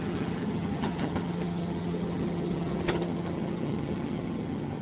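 Caterpillar 320D crawler excavator's diesel engine running steadily as the machine digs, with a single sharp clank about two and a half seconds in.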